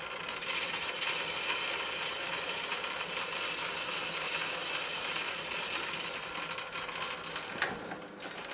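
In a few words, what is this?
lathe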